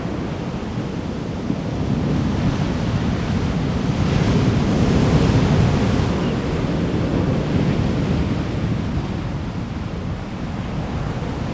Nantian Coast Water Park, 台東縣達仁鄉 - On the coast
On the coast, Chicken crowing, Bird cry, Sound of the waves
Zoom H2n MS+XY
Taitung County, Daren Township, 台26線, 28 March 2018, ~08:00